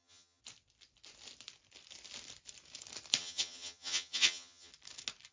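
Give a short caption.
Clear plastic bag crinkling as a cat paws and noses it.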